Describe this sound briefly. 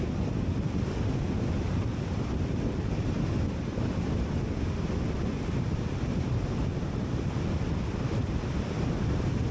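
Steady road and wind noise of a car driving at expressway speed: a constant low rumble of tyres and rushing air.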